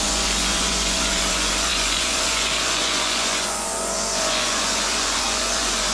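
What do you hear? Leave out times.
Drywall texture hopper gun spraying mud on compressed air from a small compressor.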